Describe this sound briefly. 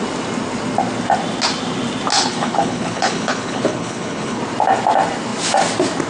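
Bengal kittens eating wet food from bowls: irregular soft smacks and clicks of chewing and lapping, bunched in quick runs, with a few sharper knocks.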